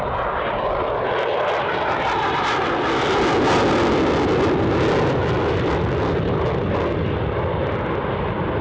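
Loud, steady jet noise from an F-16 fighter's single turbofan engine during a low display pass. It swells a little about three and a half seconds in, then eases slightly.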